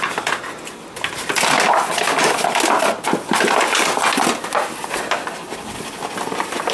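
A bag of flour rustling and crinkling as it is handled and opened, in irregular bursts, loudest about one and a half seconds in.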